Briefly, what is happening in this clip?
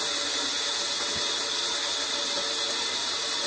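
A large sawmill bandsaw running steadily with an even whir and hiss and no change in load. The blade is turning freely, not cutting.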